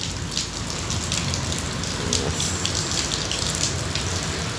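Heavy rain falling steadily, with many sharp drops splattering close by.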